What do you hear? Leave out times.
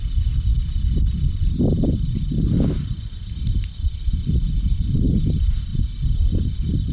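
Wind gusting against the microphone in an irregular low rumble, over a faint steady high-pitched hum.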